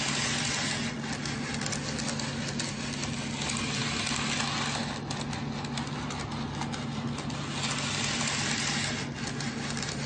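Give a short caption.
N-gauge model of a Hakone Tozan Railway Moha 1 electric car running round a very tight loop of super-mini-curve track.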